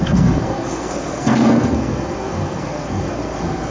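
Two sharp thumps about a second apart, the second the louder, over a steady room background.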